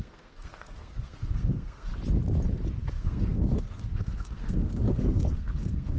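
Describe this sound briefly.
Footsteps of a person walking along a dirt track.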